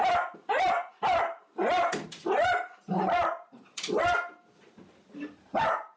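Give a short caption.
Pet dog barking at the postman at the door.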